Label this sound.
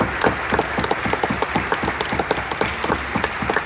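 applause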